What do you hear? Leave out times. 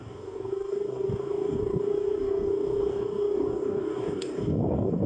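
Motor scooter pulling away and accelerating, its engine holding one steady drone as the automatic transmission keeps the revs even.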